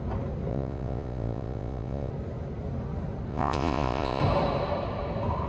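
A racquetball struck hard by a racquet, one sharp loud pop about three and a half seconds in, ringing and echoing for a second or two around the walled court.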